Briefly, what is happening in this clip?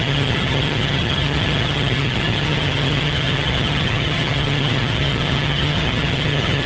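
Helicopter in flight heard from inside the cabin: its rotor and turbine engine make a loud, steady drone, heaviest in a low rumble, with a faint thin whine above it.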